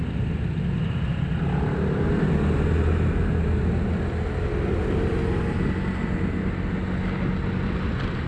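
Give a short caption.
Motor scooters idling at a red light with a steady low engine rumble.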